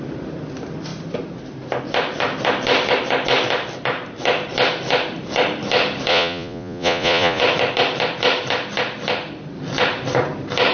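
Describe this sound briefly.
Chef's knife slicing an onion on a wooden cutting board.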